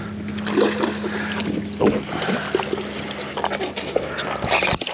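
Hooked jack crevalle thrashing and splashing at the surface beside the boat, over a steady low motor hum that stops about two seconds in.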